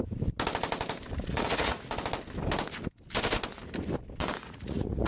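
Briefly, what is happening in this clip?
Polish RPD light machine gun in 7.62×39mm firing full-auto in a string of bursts, some short of a few rounds.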